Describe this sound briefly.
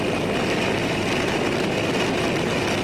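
Motor vehicle cruising at a steady speed: constant engine and wind-and-road noise, with no change in pace.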